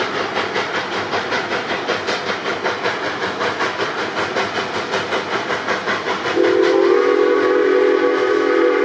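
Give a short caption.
Coal-fired narrow-gauge steam locomotives running with rapid, steady exhaust beats and hiss.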